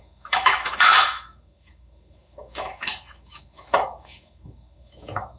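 Red plastic measuring cups clattering as they are set down on a granite countertop, then a few quieter taps and knocks as kitchen utensils are handled.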